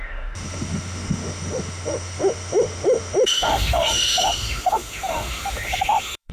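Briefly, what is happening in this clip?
A string of different animal calls spliced one after another. It opens with loud, low grunting calls.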